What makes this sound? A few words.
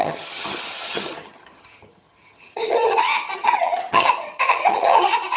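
baby laughter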